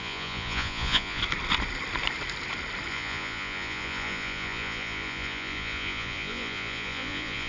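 Shallow creek water running steadily, with a few sharp knocks or splashes about a half to one and a half seconds in.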